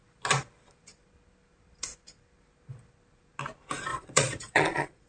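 Large tailor's shears snipping sewing thread at the machine, with soft handling of cotton fabric. A few scattered rustles and clicks come first, then a quick cluster of snips and rustles in the last two seconds.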